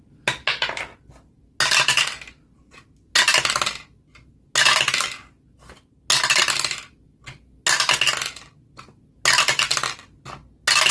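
A ten-sided die dropped through a dice tower again and again, clattering down inside it and rattling to a stop in the tray. It happens about seven times, roughly every one and a half seconds.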